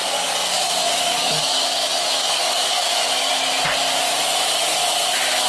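Pressure-washer wand spraying wash chemical onto a truck's body and frame, a steady, even hiss of the spray.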